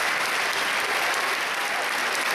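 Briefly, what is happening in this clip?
Large crowd applauding steadily, a dense even clatter of many hands.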